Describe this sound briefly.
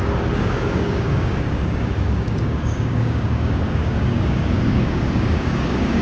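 Steady low rumble of motor traffic.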